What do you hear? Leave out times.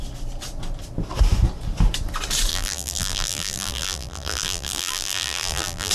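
Foil trading-card pack wrapper crinkling and tearing as it is opened by hand, with cards rustling against each other.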